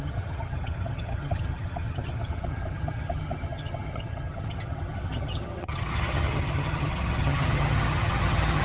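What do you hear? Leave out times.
Heavy diesel engine of earthmoving machinery running steadily.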